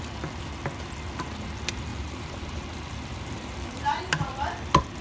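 A wooden spatula stirring thick laing in a stainless steel pot, with a few light clicks against the pot over a steady low hum, and a sharp ringing knock on the pot near the end.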